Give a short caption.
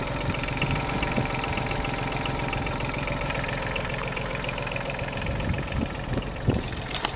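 Kubota KH-35 Bullpet mini excavator's diesel engine idling steadily.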